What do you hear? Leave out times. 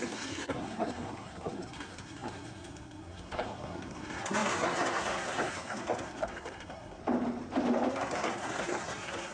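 Chunks of hardened concrete buildup, chipped out of a ready-mix truck's drum, tumbling out of the turning drum and clattering down the chute onto the ground in irregular surges, over the steady low hum of the running truck.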